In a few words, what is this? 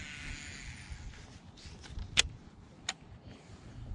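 boat motor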